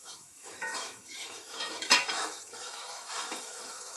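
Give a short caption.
A spoon stirring and scraping chilli and coriander powder through hot oil in a cheenachatti (Kerala wok), in repeated strokes with the oil sizzling faintly.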